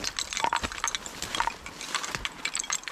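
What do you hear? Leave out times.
Dry marsh grass and reeds rustling and crunching as someone pushes through them on foot.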